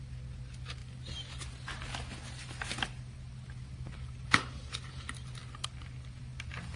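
Handling noise from a 9-volt battery and a cardboard box: scattered scrapes and light clicks, with one sharp click about four seconds in, over a steady low hum.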